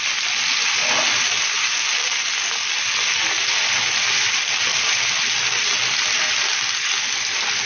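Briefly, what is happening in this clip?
Bacon-wrapped beef tenderloin medallions sizzling steadily as they sear in a hot pan.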